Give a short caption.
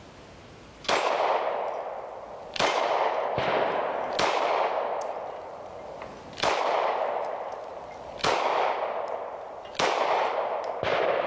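A Walther PDP F 9mm pistol fired at a slow, steady pace.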